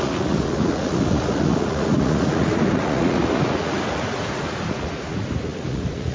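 Shallow surf washing up a sandy beach, foam fizzing over the sand, swelling about two seconds in as a wave runs up.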